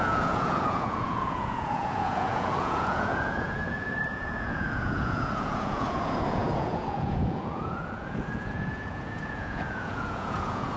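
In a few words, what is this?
siren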